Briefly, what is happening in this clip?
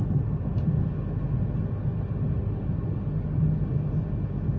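Running noise of a Yamagata Shinkansen train at high speed, heard from inside the carriage: a steady low rumble of wheels on rail with a faint steady high whine above it.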